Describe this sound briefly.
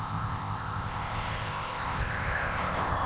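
Crickets or similar insects trilling steadily in high thin tones, under a rushing noise that grows steadily louder.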